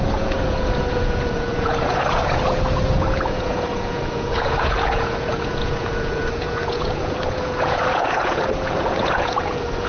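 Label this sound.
water splash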